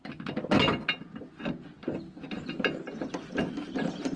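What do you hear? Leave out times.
Metal clinking and rattling of mower blades, spacers and bolts being handled and fitted onto the spindles of a Land Pride FDR1660 finish mower deck. There are many scattered clicks.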